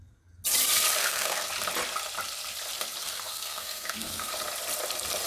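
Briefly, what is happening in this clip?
Chunks of freshly washed, unpeeled potato tipped from a bowl into hot oil in a pressure cooker.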